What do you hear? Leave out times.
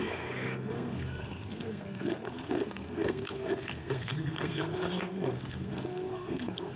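A man eating rice and pork by hand: close, open-mouthed chewing with wet smacks and crunching, many sharp clicks throughout. Now and then comes the rustle of fingers mixing rice on a steel plate.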